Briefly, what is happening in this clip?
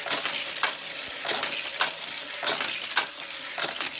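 Battery-powered booster of a Hot Wheels toy track whirring, with a die-cast toy car clattering through it on each lap of the loop.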